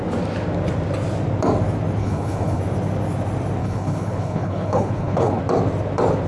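Pen tapping and rubbing on the glass screen of an interactive display board while words are written: one short tap about one and a half seconds in and a quick run of taps near the end, over a steady low electrical hum.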